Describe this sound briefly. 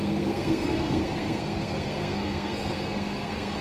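Kanpur Metro train running, heard from inside the carriage: a steady rumble of running noise with a constant low hum and a few light clicks.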